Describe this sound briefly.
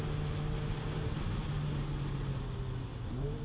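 2006 BMW Z4 M's S54 straight-six with a muffler delete, heard from inside the open cabin on track: it accelerates hard with the revs climbing through upshifts, holds at speed.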